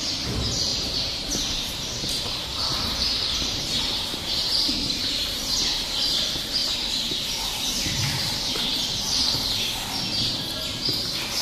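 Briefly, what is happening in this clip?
Many small birds chirping together without a break, a busy chatter of short overlapping calls.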